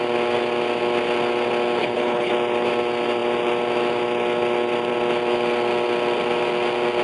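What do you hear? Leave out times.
AM radio static from the LX-U250A mini stereo's tuner on 1260 kHz: a steady hiss with a constant, even electrical buzz. No programme can be heard, so the station's signal is buried in noise.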